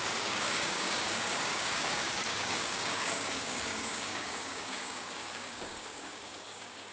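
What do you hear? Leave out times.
Small plastic model-coal granules rattling down a Faller conveyor belt and coal-loading chute into Märklin model hopper wagons, with the wagons rolling on the track beneath.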